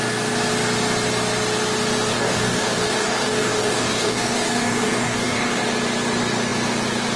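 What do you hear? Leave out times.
Spindle shaper running steadily with no wood being cut: an even machine hum with a few steady tones over a high hiss.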